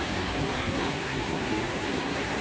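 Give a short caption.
Fast river rapids rushing steadily, a continuous even whitewater noise with no breaks.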